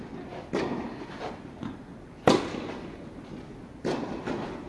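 Tennis balls struck by rackets and bouncing on the court in a rally, a sharp pop every second or so, the loudest about halfway through, each one echoing through a large indoor tennis hall.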